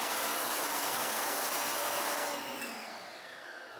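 Active 2.0 electric pressure washer spraying foam through an MJJC foam cannon: a loud, steady hiss that stops about two and a half seconds in. The pump motor then winds down with a falling whine.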